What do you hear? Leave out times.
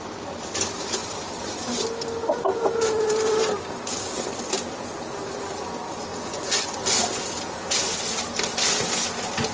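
A hen rustling and scuffling in the straw of a nest box and shifting her feathers as she gets up off her eggs, with irregular bursts of rustling throughout.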